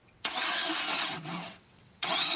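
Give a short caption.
Sailboat's inboard marine diesel engine being started: a few faint switch clicks.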